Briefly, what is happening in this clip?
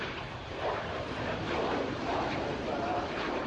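Eurofighter Typhoon's twin EJ200 turbofan jet engines as the fighter flies close past.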